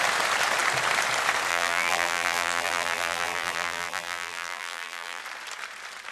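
A large audience applauding, the clapping dying away steadily over the last few seconds.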